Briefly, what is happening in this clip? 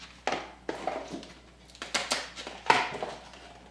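Trading-card packs being torn open by hand: the wrappers crinkle and rustle in many short, irregular strokes as the cards are slid out and handled.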